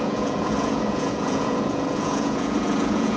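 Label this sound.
drill press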